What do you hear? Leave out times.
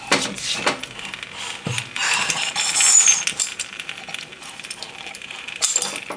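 Metal plumbing parts clinking and scraping as hands clean and fit water pipe and fittings.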